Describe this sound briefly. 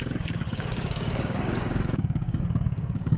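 Motor vehicles passing close on a dirt road.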